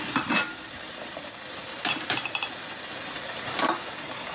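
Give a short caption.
Metal cookware and utensils clinking and clattering as they are handled: sharp, irregular knocks and clinks with a short ring, over a steady hiss.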